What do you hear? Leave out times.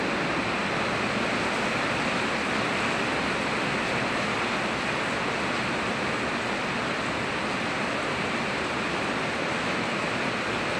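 Heavy rain falling on a roof and streaming off its edge: a steady, even hiss with no letup.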